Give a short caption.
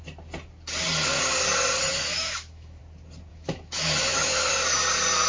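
DeWalt cordless drill boring into wood through a pocket-hole jig in four separate runs, two longer and two short. The motor's whine wavers in pitch as the bit loads up in the wood. Short clicks and knocks come between the runs as the drill and jig are handled.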